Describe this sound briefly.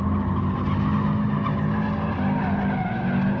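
Drift cars' engines revving up and falling back again and again while their tyres squeal and skid as the cars slide sideways through the course.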